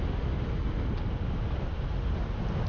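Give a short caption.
Wind buffeting the microphone while cycling into a headwind: a steady, low-heavy rush of noise that does not let up.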